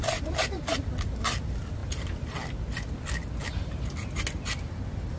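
Knife scraping scales off a fish, repeated short rasping strokes at roughly two a second.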